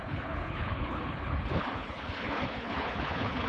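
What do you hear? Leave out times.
A formation of Snowbirds Canadair CT-114 Tutor single-engine jets passing overhead.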